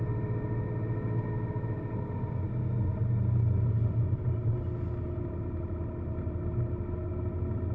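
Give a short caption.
A car being driven, a steady low engine and road drone.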